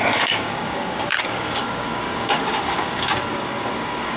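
A few sharp clicks and light knocks, the loudest about a second in, as parts and wiring are handled inside an opened amplifier's metal chassis.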